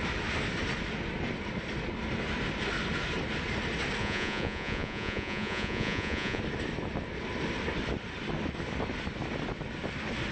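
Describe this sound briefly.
Passenger express train running, heard from an open coach doorway: steady rumble and wind with the wheels clicking over rail joints.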